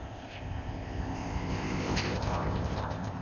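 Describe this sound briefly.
A road vehicle driving past on the adjacent road.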